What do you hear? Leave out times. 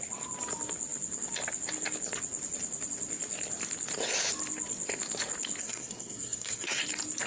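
Close-miked eating by hand: chewing, lip smacks and wet mouth clicks, with scattered sharp clicks, over a steady high-pitched whine.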